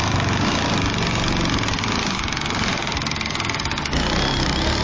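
Cordless drill driving a shear attachment, its motor whirring steadily with a rapid chatter as the shear cuts a strip out of a pickup's bedside sheet metal.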